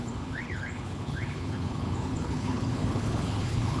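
Motorcycle engine and surrounding city traffic heard from a moving motorbike, a steady low rumble that grows louder in the second half. A few quick warbling up-and-down chirps sound in the first second and a half.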